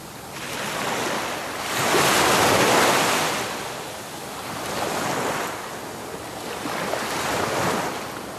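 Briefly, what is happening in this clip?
Ocean surf.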